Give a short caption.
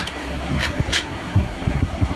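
Steady low hum of a fan or air conditioner, with a handful of short sharp clicks and taps from sleeved trading cards being handled and set down on a playmat.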